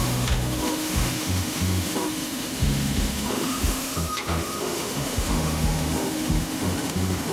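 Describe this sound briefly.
Beef burger patties sizzling over hot charcoal on a Weber Go Anywhere grill: a steady frying hiss with a couple of sharp clicks.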